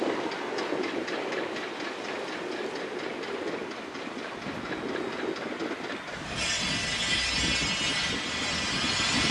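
Caterpillar 336 hydraulic excavator running as it swings its demolition grapple, engine and hydraulics working. About six and a half seconds in, a steady high hiss and a deeper rumble set in.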